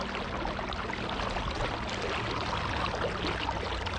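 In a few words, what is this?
river water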